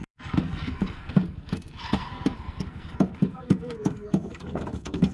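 A quick run of hollow knocks, about three a second, starting after a brief cut-out near the start.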